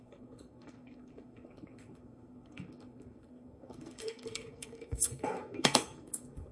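Drinking from a water bottle: after a quiet stretch with a faint steady hum, swallowing and handling clicks start about three and a half seconds in, with a couple of knocks near the end as the bottle is moved.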